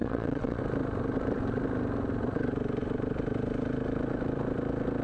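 KTM 500 EXC-F single-cylinder four-stroke engine running on the move, its pitch wavering slightly, while the bike was fuel-starved by a dying fuel pump.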